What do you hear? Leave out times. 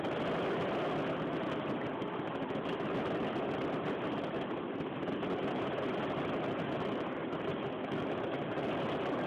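Fireworks display: a loud, steady, distorted rumble in which no separate bangs stand out.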